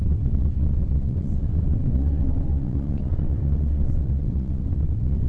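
A loud, steady low rumble with no clear rhythm or pitch.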